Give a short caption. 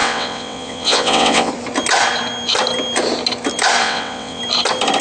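Forklift starter clicking in repeated rattly bursts as the truck is cranked.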